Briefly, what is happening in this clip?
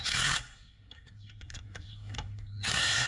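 Cordless drill/driver tightening the screws on a sand filter's multiport valve cover.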